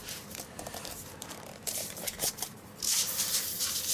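Dry arborio rice grains pouring from a small bowl into a non-stick pan, a light rustling patter with scattered small clicks that thickens into a louder hiss about three seconds in.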